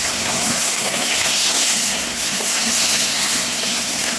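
Pieces of fish frying in hot oil in a pan, a steady sizzle, the fish turning golden.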